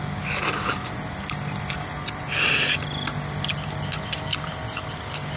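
Person eating cooked snails: two short sucking slurps, about a second and about two and a half seconds in, among scattered sharp little clicks of mouth and shells, over a steady high insect drone.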